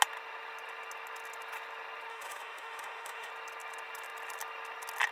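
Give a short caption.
Plastic Megaminx puzzle being turned by hand, its layers making light clicks and clacks.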